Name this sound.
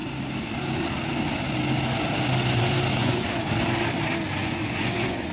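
truck engine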